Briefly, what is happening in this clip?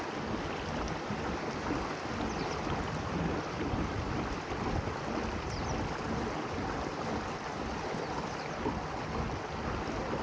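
Steady wash of water along the hull of a moving fishing kayak, with wind buffeting the microphone.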